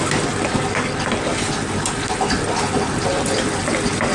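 Chicken bhuna curry bubbling and sizzling in a frying pan: a steady hiss with scattered sharp pops and spatters from the thick sauce, near the end of cooking.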